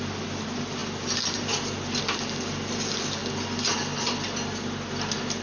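Rainbow lorikeet moving about its wire cage, with a few light clicks and rattles of beak and feet on the metal bars: a cluster a little over a second in, more near two and four seconds. A steady low hum runs underneath.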